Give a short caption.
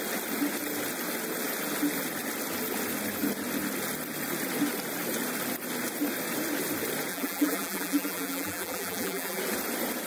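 Shallow river rushing steadily over stones and small rapids.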